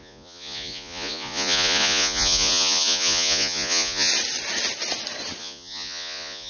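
Rustling and crunching of dry leaf litter and brush as someone walks through the forest, loudest from about one and a half seconds in until about five seconds in, then quieter.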